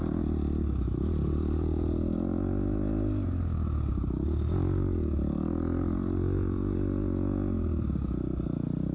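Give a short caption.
Enduro dirt bike engine ridden hard, its revs rising and falling over and over without a break, with clattering from the bike.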